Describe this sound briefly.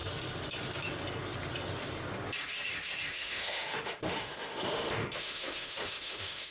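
A green scouring pad scrubbing a rusty steel dagger blade and its handle in a wet stainless steel sink, with water sloshing. The scrubbing is a steady rasp broken by short strokes.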